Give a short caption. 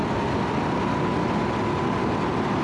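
Rental kart engine heard onboard during a race lap, running hard.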